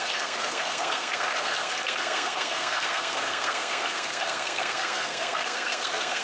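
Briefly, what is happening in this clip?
Steady rain falling, a constant hiss made of many fine drop ticks with no pauses or swells.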